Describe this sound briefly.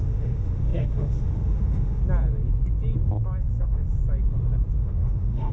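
Steady low rumble of engine and road noise inside a moving car's cabin.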